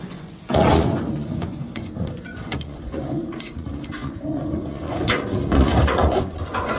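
Heavy machinery running steadily, with metal clanks and knocks; a loud clatter about half a second in and more sharp knocks near the end.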